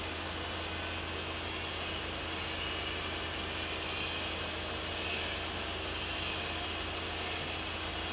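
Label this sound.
aircraft engine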